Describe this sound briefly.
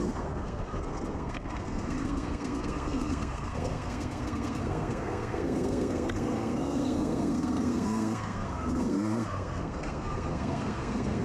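Yamaha YZ125X two-stroke dirt bike engine, heard close up from the rider, revving up and falling back again and again as the throttle is opened and closed through tight trail sections.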